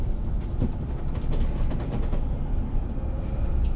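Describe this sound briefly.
VDL city bus driving through town streets, heard from inside the driver's cab: a steady low rumble of engine and tyres, with scattered clicks and rattles throughout.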